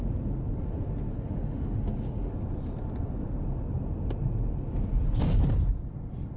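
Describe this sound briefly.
Steady low rumble of a car's engine and tyres heard from inside the cabin while driving.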